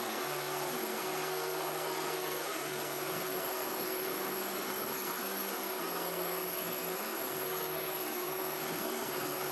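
Metal lathe running with a steel shaft spinning in the chuck while a cutting tool in the tool post turns it down: a steady whirring noise with a constant hum.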